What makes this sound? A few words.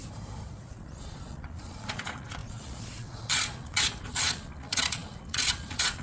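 ratchet wrench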